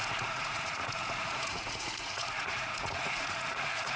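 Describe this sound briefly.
A bike rolling fast over a dirt trail covered in dry leaves: a steady rushing noise of tyres on the ground, full of small irregular clicks, with a few louder knocks and rattles from the bike over bumps.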